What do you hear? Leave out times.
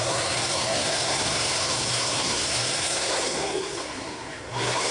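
Handheld electric balloon pump blowing air into an inflatable, switched on and off several times.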